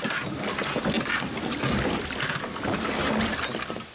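Water splashing as the kayak's oscillating hydrofoil blade swishes back and forth at the surface, in uneven strokes every second or so, the loudest about two seconds in and again near three and a half.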